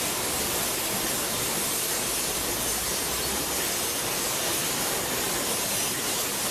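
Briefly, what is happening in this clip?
Gas cutting torch hissing steadily as it cuts through a thick steel pipe.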